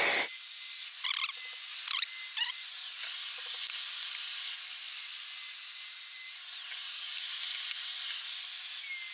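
Handheld router running, which cuts off abruptly about half a second in. After that there is only a steady faint high hiss with a few faint chirps.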